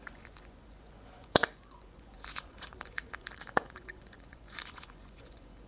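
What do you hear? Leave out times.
Plastic piping bag crinkling as it is squeezed, with sticky clicks and small pops as slime and trapped air are pushed out of the tip, in several short bursts.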